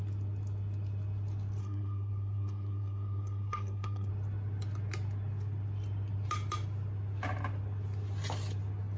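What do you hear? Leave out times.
Plastic spatula stirring a wet yogurt mixture in a ceramic bowl.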